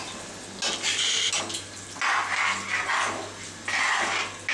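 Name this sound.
frying pan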